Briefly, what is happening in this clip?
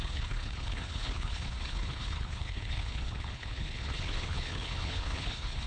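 BMW R1200R boxer twin with an Akrapovič titanium exhaust accelerating hard from a standstill through several gears. The pitch climbs and drops back at each upshift.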